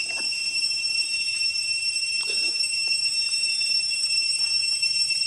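A steady, high-pitched drone of cicadas, unbroken throughout, with a few faint brief rustles beneath it.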